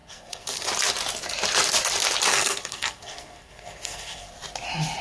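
Plastic packaging and a stamped cross-stitch canvas crinkling and rustling as they are handled and unfolded, with a few sharper crackles, for about three seconds before it goes quieter.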